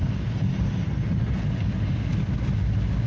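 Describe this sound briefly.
Steady low rumble of a vehicle in motion, engine and road noise.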